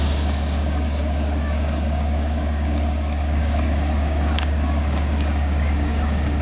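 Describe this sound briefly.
Steady low drone of a boat's engine heard from on board.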